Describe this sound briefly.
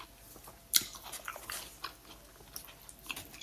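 A person chewing and crunching a mouthful of dressed salad.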